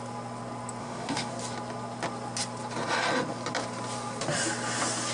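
Light clicks and a brief rustle as tweezers and a small model locomotive chassis are handled and set down on a cutting mat, over a steady low hum.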